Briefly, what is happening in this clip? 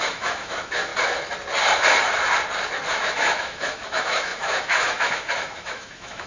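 Five-week-old golden retriever puppies eating dry kibble from plastic bowls: many small, irregular crunches, licks and clicks, with the bowls scraping on a tile floor.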